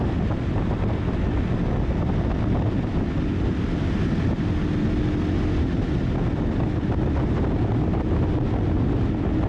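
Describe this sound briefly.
Wind buffeting a GoPro microphone on a moving motorcycle: a loud, unbroken rush with the bike's engine running underneath.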